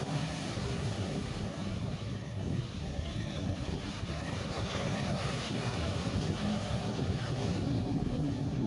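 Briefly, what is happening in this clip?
Wind buffeting the microphone over the wash of sea waves on the shore.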